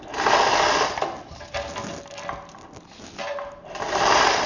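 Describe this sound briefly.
Manual chain hoist worked by hand.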